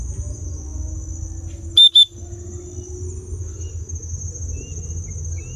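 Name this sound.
whistle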